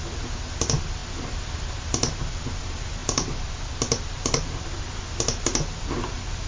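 Computer mouse button clicking several times at irregular intervals, each click a quick press-and-release pair, over a faint steady low hum.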